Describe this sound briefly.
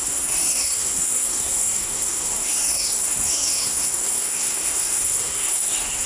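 Dusk forest insect chorus: crickets and cicadas holding two steady high-pitched drones, with short bird calls scattered throughout.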